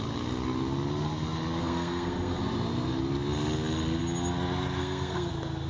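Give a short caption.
Several dirt bike engines running and revving together, their pitch climbing again and again as they accelerate and change gear.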